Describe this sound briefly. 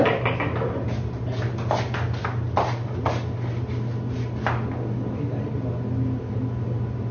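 Pool balls clacking during play.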